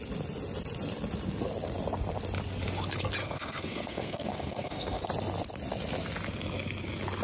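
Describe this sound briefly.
Small wood fire crackling under a metal mess tin of simmering oden, with scattered clicks.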